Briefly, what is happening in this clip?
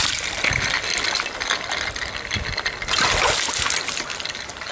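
Chunks of ice thrown onto a thin frozen pond, sliding across the ice with the sound of ice rolling on ice. It comes in three bursts.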